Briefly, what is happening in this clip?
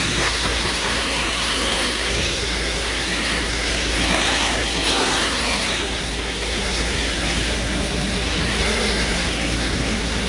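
Pressure washer lance spraying a high-pressure jet onto sandstone paving slabs, rinsing off loose dirt: a steady loud hiss of water over the machine's low steady hum.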